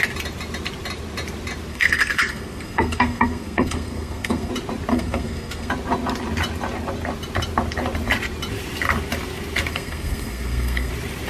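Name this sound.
knife chopping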